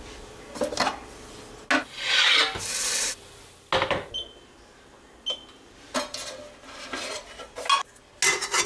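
A metal stovetop kettle and a metal tea tin being handled to make tea: scattered clinks and knocks, with a scraping, rustling stretch about two seconds in.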